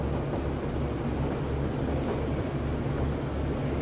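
Steady low electrical hum with an even hiss, the background noise of a small room, with faint strokes of a marker writing on a whiteboard.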